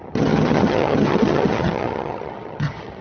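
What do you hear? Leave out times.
Aerial fireworks going off in quick succession.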